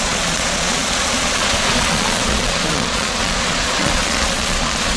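Steady rush of flowing and falling water from a waterfall and stream.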